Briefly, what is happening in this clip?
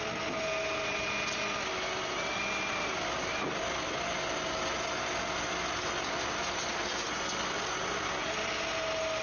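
Flatbed tow truck's engine and hydraulic winch running steadily as a van is pulled up the tilted bed, with a faint whine that wavers slightly in pitch.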